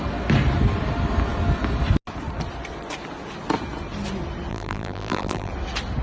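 Tennis balls being hit back and forth with rackets in a rally on a clay court: single sharp pops of strings on ball, about a second apart, with the sound cutting out briefly about two seconds in.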